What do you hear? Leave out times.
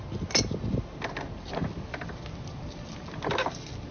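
Light metallic clicks and clinks as drum-brake springs and hardware are handled.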